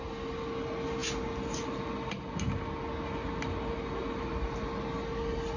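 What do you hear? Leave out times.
Fan-assisted wood-burning stove running with its fire lit: a steady hum from the blower with a few light clicks.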